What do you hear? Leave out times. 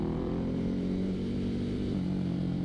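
Ducati Hypermotard 1100's L-twin engine under way, its revs climbing and dropping again and again through the gears.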